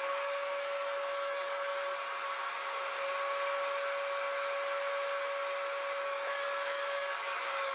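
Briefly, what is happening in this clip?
Table-mounted router running at speed, steady and loud with a high whine, as a cherry board is fed through it to cut a slot.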